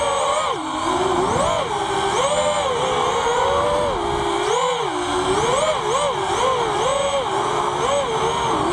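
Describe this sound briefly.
THuG 220 v5 FPV racing quadcopter's brushless motors whining, the pitch rising and falling constantly with the throttle, heard close up from the onboard camera.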